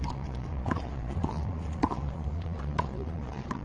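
Handball rally: a rubber handball slapped by hand and smacking off the concrete wall about once a second, the loudest smack about two seconds in, with sneakers scuffing on the concrete court.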